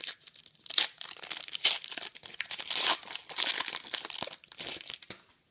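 Foil trading-card pack wrapper being opened, crinkling and crackling in irregular bursts that die away near the end.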